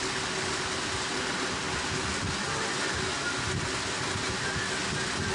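Steady background hiss with a faint low hum and a few faint, soft low thumps.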